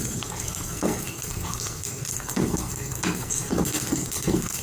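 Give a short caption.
Meat cooking in sauce in a metal pan on a gas stove, with a steady high sizzle. A wooden spoon stirring the pieces knocks and scrapes against the pan at irregular moments.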